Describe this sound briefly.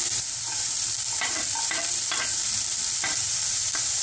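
Chopped carrots and green beans frying in a little oil in a frying pan, a steady sizzle. Now and then a utensil stirring them clicks against the pan.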